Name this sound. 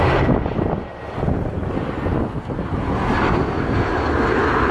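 jet airliner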